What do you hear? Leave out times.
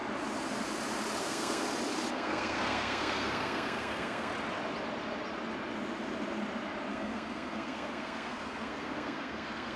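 Boeing 787-10's twin Rolls-Royce Trent 1000 turbofans running at takeoff thrust: a steady, loud jet rumble as the airliner lifts off and climbs away.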